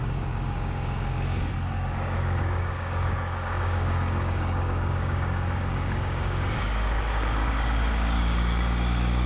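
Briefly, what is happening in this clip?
Cummins diesel pickup engine pulling hard under acceleration.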